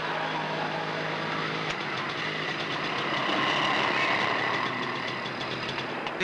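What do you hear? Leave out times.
Busy city street traffic: motorcycle and auto-rickshaw engines running.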